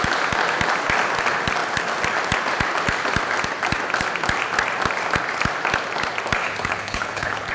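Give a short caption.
Audience applauding steadily.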